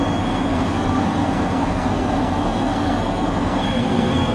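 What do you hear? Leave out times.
F-16 fighter jet engine heard from the cockpit: a steady rushing noise with a thin high whine.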